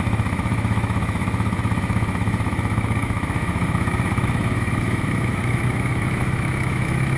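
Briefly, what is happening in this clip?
Four-wheeler (ATV) engine running while riding, steady for most of the time.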